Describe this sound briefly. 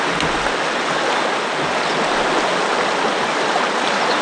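Steady rush of a fast-flowing river running over a shallow riffle, with scattered short high chirps and a brief trill over it.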